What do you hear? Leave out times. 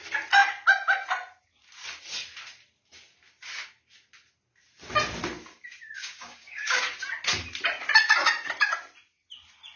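Young Polish crested chickens clucking and calling in irregular bursts of short, harsh notes.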